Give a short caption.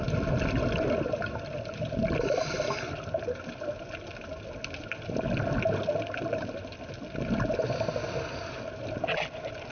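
Scuba diver's breathing heard underwater.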